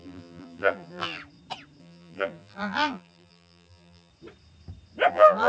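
Dogs barking: several short, separate barks in the first few seconds, then a louder flurry of barking near the end.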